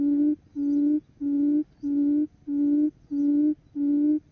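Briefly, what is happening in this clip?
Buttonquail giving its booming hoot call.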